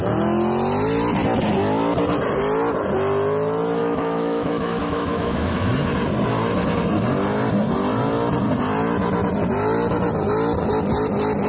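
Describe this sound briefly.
Car engine held at high revs during a burnout, with the rear tyres spinning and squealing on the pavement.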